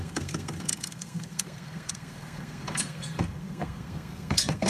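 Small motorboat's engine idling with a steady low hum while the anchor and its line are paid out over the bow: scattered clanks and rattles, a cluster of them near the end.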